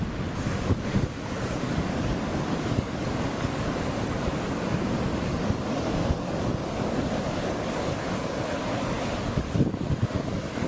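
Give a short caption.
Ocean surf breaking and washing up a sandy beach, with wind rumbling on the microphone.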